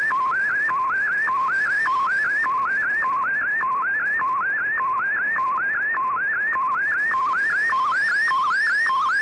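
Shortwave radio receiving an MFSK digital-mode picture transmission: a warbling data tone that repeats about twice a second, dropping to a low note and then sweeping upward, over faint band hiss.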